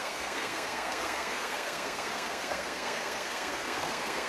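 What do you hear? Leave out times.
Stream water babbling steadily in an even rushing wash.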